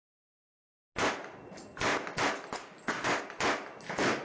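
Gunshots on a shooting range: a rapid, irregular string of shots, about two or three a second, starting about a second in, each with a short ringing tail.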